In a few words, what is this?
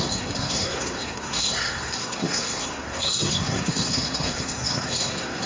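chains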